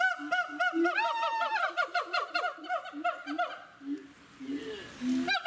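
A rapid series of short, high chirping calls, about five a second, with a lower-pitched call sounding between them; the chirps break off about three and a half seconds in and start again near the end.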